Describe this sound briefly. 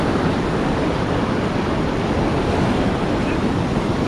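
Ocean surf washing up a sandy beach, a steady rushing noise, with wind rumbling on the microphone.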